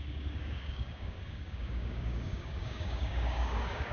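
Pickup truck towing a loaded flatbed trailer driving away down a road, heard as a low, steady rumble of engine and tyres.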